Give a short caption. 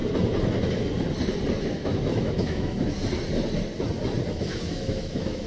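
Keikyu electric train running on the station tracks: a steady rumble of wheels on rail.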